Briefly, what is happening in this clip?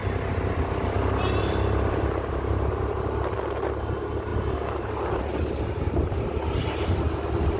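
Motorbike engine running as the bike moves along a street, with road noise and some wind on the microphone.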